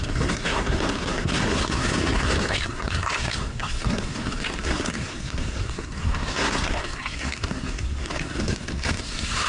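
Water sloshing and trickling, with a few louder splashes about two seconds in and again near seven seconds, as a fish trap with fish inside is handled in the water.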